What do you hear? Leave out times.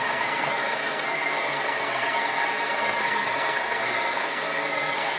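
Radio-controlled construction models running: a steady mechanical whine and rattle of small motors and gearing, holding a few fixed tones.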